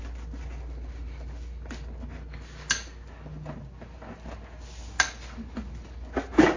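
Scattered handling noise from a screwdriver and hands working loose a motorcycle's plastic air box and rubber intake boot: a few sharp clicks and clacks, the loudest near the end, over a steady low hum.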